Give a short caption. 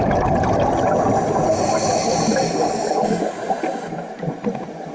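Scuba diver breathing through a regulator underwater: short hissing inhalations alternate with long, loud bubbling exhalations, over several breath cycles.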